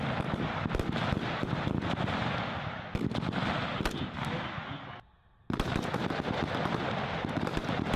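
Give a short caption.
Many M27 5.56 mm rifles firing together along a range firing line: a continuous crackle of overlapping single shots.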